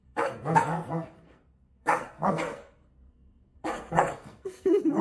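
French bulldog puppy barking: about ten short, sharp yaps in three quick bunches, with brief pauses between them.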